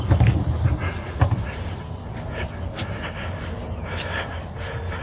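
A wheelbarrow pushed across a lawn: low rumbling and irregular bumps from the wheel and the footsteps of the person pushing it, heaviest in the first second and a half, then a steadier rumble.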